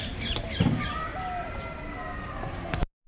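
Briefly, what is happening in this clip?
Chickens clucking with other birds calling in the background, many short calls throughout.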